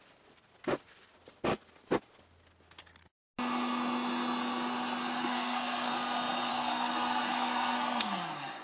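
A few short, sharp clicks over a quiet background, then a heat gun blowing hot air into the ammo-can forge's burner hole to dry the damp insulation lining, running steadily with a steady hum. Near the end it is switched off and winds down, its pitch falling, and a brief loud whoosh follows.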